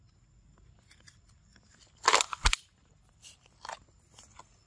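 A loud crunch of dry leaf litter and a sharp thump close together about two and a half seconds in, then a few fainter crackles and ticks.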